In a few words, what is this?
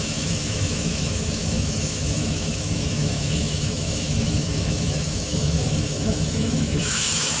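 sizzling wok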